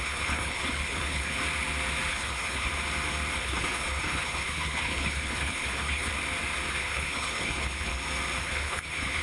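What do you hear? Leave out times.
Cosmos weight-shift microlight trike in cruising flight: its engine and pusher propeller run at a steady drone under a constant rush of air.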